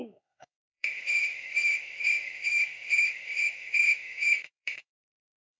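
The tail of an "oh no" cry trails off at the very start. Then a cricket chirps steadily, about two chirps a second, for nearly four seconds, and a bell dings right at the end.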